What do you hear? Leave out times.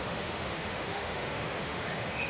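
Steady hiss of rain falling on the rainforest.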